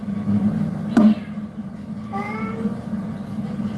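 A single sharp knock about a second in, then a cat's short meow, over a steady low hum.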